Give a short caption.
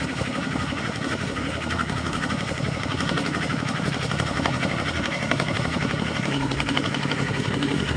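Single-cylinder diesel engine of a two-wheel walking tractor running steadily under load as it drags a leveling board through flooded paddy mud.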